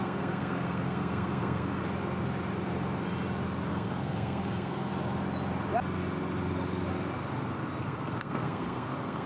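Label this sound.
fuel pump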